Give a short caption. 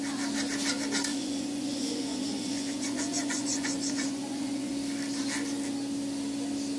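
A flat metal blade scraped back and forth over a thin 1 mm metal-sheathed wire on a steel bench, scoring a mark into the sheath.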